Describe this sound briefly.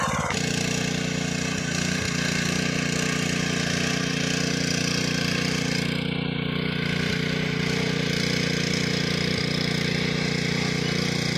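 Ogawa rotary tiller's small engine running steadily.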